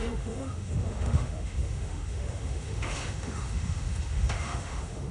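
Meat and onions sizzling on a flat-top griddle, a steady frying hiss with two short louder noises about two and a half and four seconds in; the sizzle stops abruptly near the end.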